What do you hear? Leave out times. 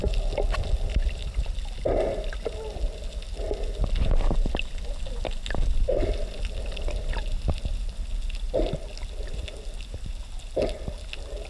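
Underwater sound heard by a submerged camera: muffled gurgling and bubbling with scattered short knocks.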